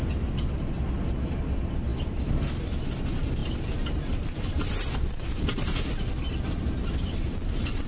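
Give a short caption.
Engine and road noise inside a moving city bus: a loud, steady low rumble.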